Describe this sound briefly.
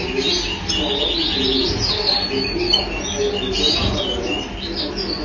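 European goldfinch twittering in short, quick chirping phrases.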